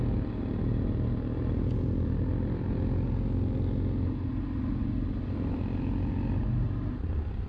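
Motorcycle engine running steadily while riding, heard from on board the bike, with wind noise over it.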